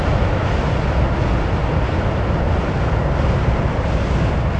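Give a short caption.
Pacific Ocean surf crashing on a rocky shore, with foaming water surging and draining among the rocks.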